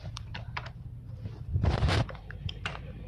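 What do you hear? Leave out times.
Handling noise on a phone's microphone as it is moved about: a string of light clicks and knocks.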